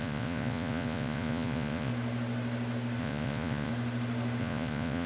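A steady low hum with a faint even hiss, unchanging throughout, like an appliance or electrical equipment running in the room.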